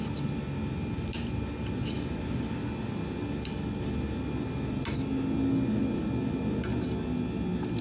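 Metal spoon cutting into a steamed shumai dumpling on a ceramic plate: soft squishing with a few light clinks of the spoon against the plate, two sharper ones about a second in and about four and a half seconds in.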